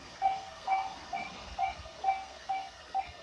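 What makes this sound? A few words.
crossing bell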